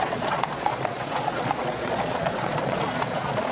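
Many horses' hooves clip-clopping on a tarmac road in a busy, overlapping clatter, together with the rolling of a horse-drawn artillery gun carriage's iron-tyred spoked wheels.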